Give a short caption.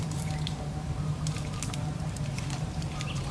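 Birds calling, including dove-like cooing, over a steady low hum, with scattered light clicks and rustles of bamboo poles and fibre cord being handled as a pole is lashed to a post.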